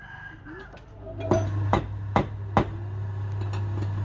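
Four sharp knocks about half a second apart, from a log clamped in a wood lathe chuck being struck while it is set up. A steady low hum comes in about a second in and carries on.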